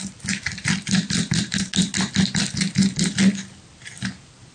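A stick stirring a thick paste in a small glass cup, clicking and scraping against the glass several times a second, stopping about three and a half seconds in.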